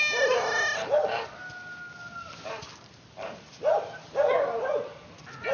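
Several cats meowing in short, repeated calls. A rooster crows once at the very start, for about a second.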